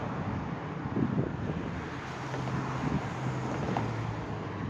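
Road traffic passing on a bridge, with wind buffeting the phone's microphone. A vehicle engine's low hum rises about two seconds in and fades near the end.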